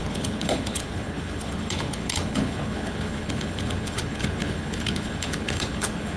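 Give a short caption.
Scattered small clicks and taps of a screwdriver turning out the metal hinge screws of an HP Omen 15t-ax200 laptop, with a few brief metallic rings.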